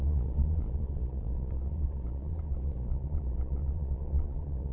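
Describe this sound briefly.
Steady low rumble of a car driving on a snow-covered road, heard from inside the cabin.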